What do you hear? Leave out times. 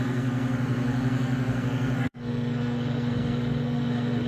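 Hamilton Beach countertop microwave oven running mid-cook: a steady hum with a low buzz.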